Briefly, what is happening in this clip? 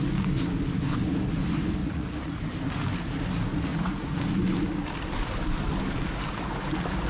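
A small, shallow moorland stream trickling over stones.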